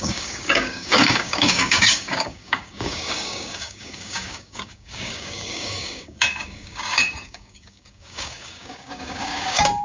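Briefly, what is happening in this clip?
Sheet steel scraping and clicking as it is handled in a vice-mounted steel-angle folding tool, and aviation snips clicking as they nick the edge of a 2mm steel offcut. The noises come in short, scattered bursts.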